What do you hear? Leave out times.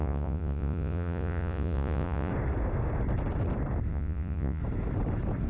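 Wind buffeting the microphone of a moving Yamaha Aerox 155 scooter, with the engine's hum faint underneath.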